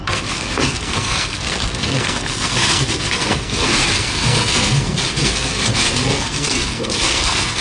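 Thin plastic shopping bag rustling and crinkling steadily as it is handled and opened.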